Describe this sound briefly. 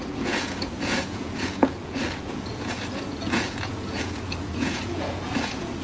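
A person chewing crisp fried popiah-skin rolls coated in milk chocolate.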